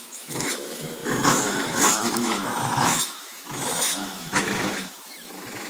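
A bulldog and a Boston terrier growling in play during a tug of war, in rough bursts of a second or two, quieter near the end.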